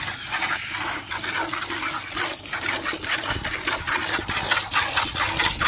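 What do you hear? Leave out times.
A cow being milked by hand: rhythmic squirts of milk from the teat splash into frothy milk in an enamel bucket.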